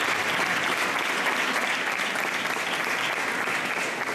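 Crowd applauding steadily, easing off slightly near the end.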